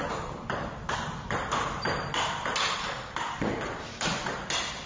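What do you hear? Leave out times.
Table tennis ball being rallied.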